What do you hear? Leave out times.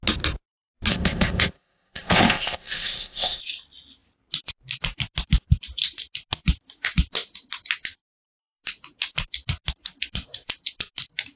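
LEGO plastic bricks clicking and snapping together as pieces are pressed onto a model car, in quick clusters of sharp clicks with silent gaps between them.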